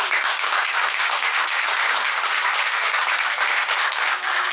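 Audience applauding, many hands clapping steadily.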